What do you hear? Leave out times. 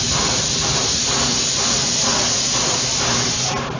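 Steam locomotive hissing loudly as steam is let off.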